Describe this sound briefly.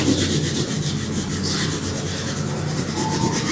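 Coloured pencil scratching on paper in quick, continuous back-and-forth strokes, shading in a broad area. It is faint.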